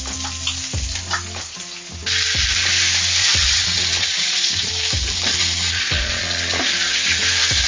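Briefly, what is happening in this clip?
Chicken thighs frying skin side down in a pan, sizzling steadily as the skin crisps.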